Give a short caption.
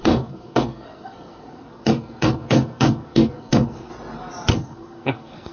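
A screwdriver used as a makeshift hammer, knocking repeatedly against a wooden cabinet to drive out its nails: sharp knocks in quick runs of several strikes, with short pauses between runs.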